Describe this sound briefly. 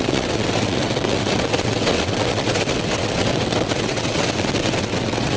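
Harley-Davidson Night Train's V-twin engine running steadily while riding at speed, mixed with wind rushing over the helmet-mounted microphone.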